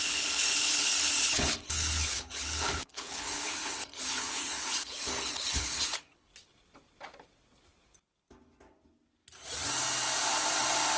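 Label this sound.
power drill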